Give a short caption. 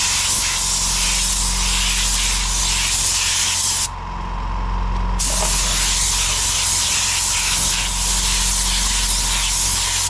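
Paint spray gun hissing as clear coat is sprayed.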